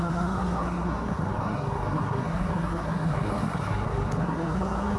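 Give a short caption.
Motor scooter engine idling with a quick pulsing beat.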